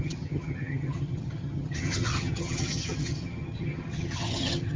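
Athletic tape being pulled off the roll and wrapped around an ankle: a few hissing pulls of tape, the longest about two seconds in and a shorter one near the end.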